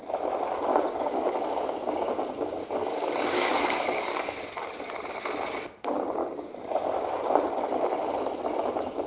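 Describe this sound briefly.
Adventure motorcycle with pannier bags being ridden into brush and a tree: a dense, loud scraping and rattling of branches against the bike and bags.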